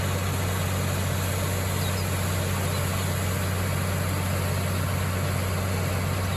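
A large fire truck's engine running steadily at a deep, even hum, driving the pump while its roof-mounted boom water cannon sprays, with a steady rushing hiss over it.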